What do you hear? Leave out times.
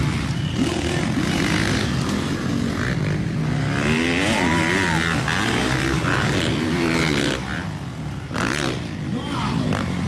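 Motocross dirt bike engines revving, their pitch rising and falling as the bikes accelerate and jump.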